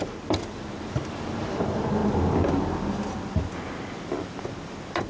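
Scattered light clicks and taps as plastic clip-screws are turned and snapped home with a screwdriver on a steel fuel-pump access cover, with the sharpest click near the end.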